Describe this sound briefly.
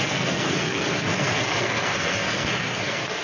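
OO gauge model locomotives running on the track: a steady whir and rumble from their small electric motors and wheels on the rails, swelling and fading as trains pass.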